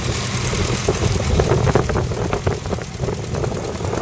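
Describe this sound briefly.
1955 Ferguson TEF20's four-cylinder diesel engine running steadily under load as the tractor pulls a mounted plough through the soil.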